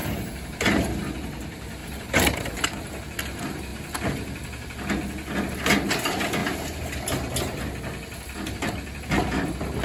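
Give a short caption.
McNeilus front-loading garbage truck's diesel engine running steadily as the truck pulls up to the curb, broken by about a dozen short sharp clanks and hisses from the truck and its carry can working the carts.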